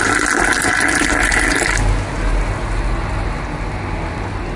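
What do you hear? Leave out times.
Moroccan tea poured from a teapot into small tea glasses, the stream splashing into the glass in two pours.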